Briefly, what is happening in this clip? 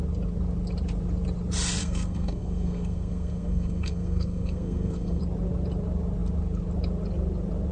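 A person chewing a mouthful of baklava.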